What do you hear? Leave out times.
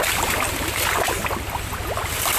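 A wooden digging stick jabbed into wet soil and leaf litter.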